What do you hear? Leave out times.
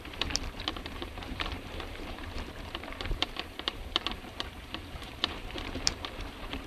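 Mountain bike riding noise picked up by an action camera on a rider: a steady low rumble of wind and trail noise on the microphone, with frequent sharp clicks and rattles as the bike jolts over roots and rocks on forest singletrack.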